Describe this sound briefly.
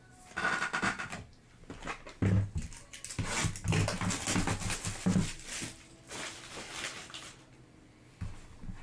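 Hands opening a box of trading cards and tearing into its foil pack.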